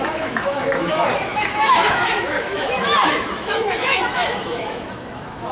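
Several voices calling and shouting over one another across a football pitch, from players and people around it while play goes on. The voices fade down after about four and a half seconds.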